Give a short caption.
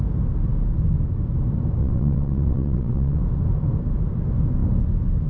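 Hyundai i30 N's 2.0-litre turbocharged four-cylinder engine and tyres, driving at an even pace: a steady engine drone with road rumble, with no sharp revving or gear changes.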